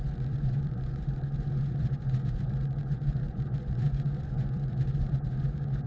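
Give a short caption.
Steady low rumble of wind and tyre noise on a bicycle-mounted camera riding on pavement at speed.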